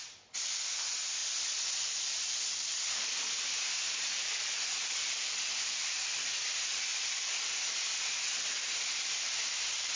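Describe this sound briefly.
Paint spray gun hissing steadily as silver metallic base coat goes onto a car fender in long passes.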